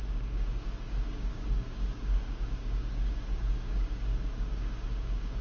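Steady low hum and rumble.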